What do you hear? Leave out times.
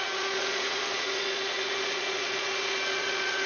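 A few handling knocks.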